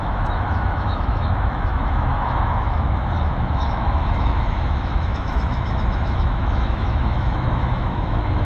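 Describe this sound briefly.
Steady outdoor background noise with a strong low rumble, with no distinct event standing out.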